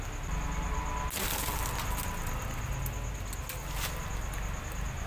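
Hands setting a spring-pole string snare on dry leaf litter: one sharp click about a second in, then a few lighter clicks and rustles.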